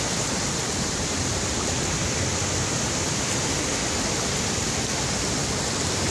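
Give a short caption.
River water rushing in turbulent rapids below an inflatable rubber weir, with water spilling over the weir.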